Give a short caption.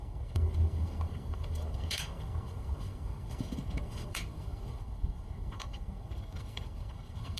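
Hands working plastic crankcase ventilation pipes and hoses into place on an engine, giving a handful of short sharp clicks and knocks over a low rumble of handling.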